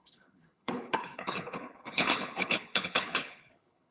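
Ceramic plates and a metal fork and spoon clattering and clinking as they are handled and set down on a table. A few light clicks come first, then a busy run of clinks from about a second in, dying away near the end.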